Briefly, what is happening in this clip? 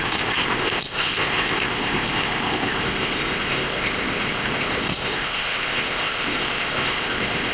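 Steady rushing of a nearby stream.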